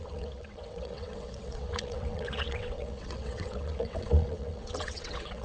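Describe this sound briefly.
Kayak paddle strokes: the blades dip and splash into the water.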